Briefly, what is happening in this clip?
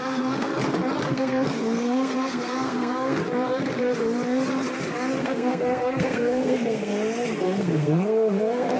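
Mitsubishi Lancer Evolution turbocharged four-cylinder engines revving hard in several clips in a row, with sudden cuts between them. In the longest, last part an Evo is held at high revs during a burnout, its engine note wavering up and down.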